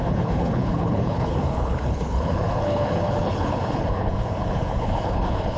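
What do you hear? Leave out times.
Shantui crawler bulldozer's diesel engine running steadily under load as its blade pushes stone and soil.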